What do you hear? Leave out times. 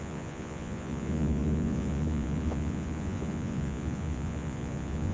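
Heavy rain pouring steadily with thunder rumbling low underneath.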